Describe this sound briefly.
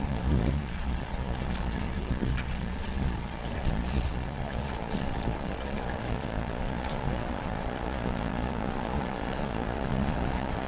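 Wind buffeting a handlebar-mounted action camera's microphone on a moving bicycle, over a steady rumble of the ride along the street.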